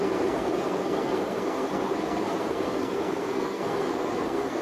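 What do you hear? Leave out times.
Steady hum and rumble inside a Tatra T3SU tram, with a faint thin whine above it and no wheel clatter.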